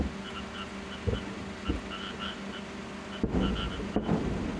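Distant aerial firework shells bursting: six booms, three lighter ones followed by three loud ones in the second half, each loud one trailing into a rumbling, crackling echo.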